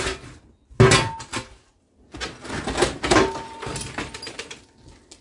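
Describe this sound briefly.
Burnt debris being cleared out by hand: clattering and crashing of broken pieces being picked up and tossed, with some glassy, crockery-like knocks.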